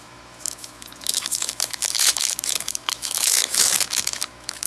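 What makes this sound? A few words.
foil wrapper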